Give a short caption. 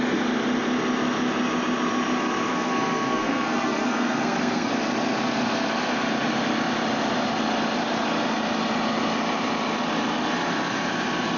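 Small outboard motor running steadily as it drives a boat through floodwater.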